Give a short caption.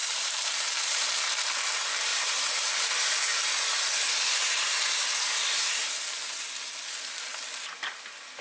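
Rice cakes, onions and sausage sizzling in a nonstick frying pan as heavy cream is added and stirred in with a silicone spatula.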